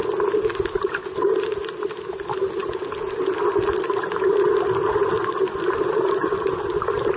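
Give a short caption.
Muffled underwater water noise picked up by a submerged camera while snorkelling.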